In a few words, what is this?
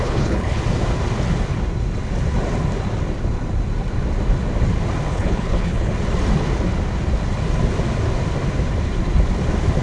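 ocean waves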